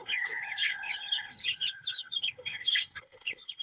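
A flock of half-grown chickens cheeping and clucking: many short, high chirps with some longer held peeps. One sharp click sounds about three seconds in.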